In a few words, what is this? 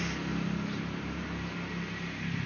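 vehicle engine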